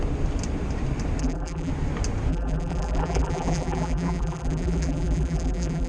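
Bicycle riding heard through a GoPro: a steady low rumble of wind and rolling tyres, with light irregular ticking from the bike.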